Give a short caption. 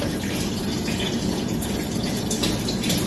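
Liquid poured from a carton into a large stainless steel stockpot: a steady pouring and splashing with small uneven glugs.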